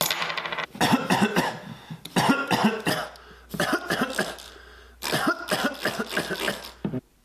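A man's voice acting out coughing, in four rough coughing fits with short pauses between them, the last one longest. It opens on the tail of a mouthed scanner "beep".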